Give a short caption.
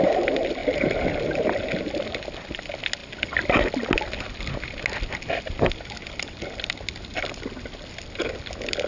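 Underwater sound picked up by an action camera, muffled.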